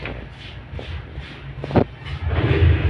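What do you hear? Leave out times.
A dog shuffling about on concrete on its chain leash.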